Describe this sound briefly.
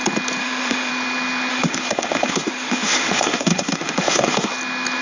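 Steady low electrical hum.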